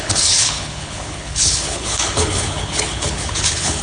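A sheet of paper rustling and creasing under the fingers as it is folded, in a few soft brushes, over a low steady hum.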